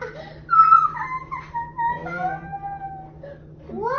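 A young child's voice: a laugh, then drawn-out, wavering wordless vocalizing in high tones, loudest about a second in.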